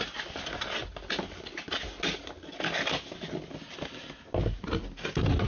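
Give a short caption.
A cardboard toy box and its inner trays being handled: irregular rustling, scraping and light knocks of cardboard.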